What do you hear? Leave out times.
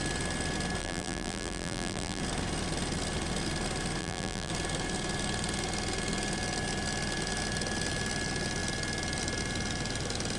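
Helicopter in flight.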